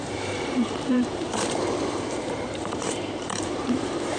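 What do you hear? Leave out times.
Knife and hands working inside a roe deer carcass during field dressing (gralloching): irregular wet crunches and clicks of cutting and pulling, over a faint outdoor background.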